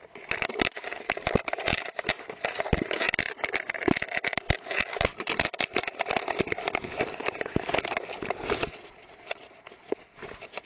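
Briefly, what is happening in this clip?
Leaves, twigs and brush rustling and scraping against a dog-worn GoPro as the dog pushes along a chain-link fence, with many small clicks and knocks from the camera housing.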